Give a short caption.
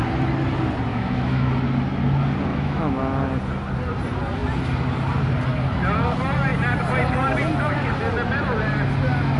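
Several school bus engines running hard as the buses race round the track, a low drone whose pitch shifts up and down, with people's voices talking over it.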